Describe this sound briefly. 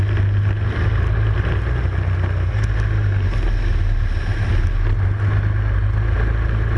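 Prokart racing kart's engine running continuously at race pace, rising and falling with the throttle, heard from a camera mounted on the kart. A heavy low rumble sits under it throughout.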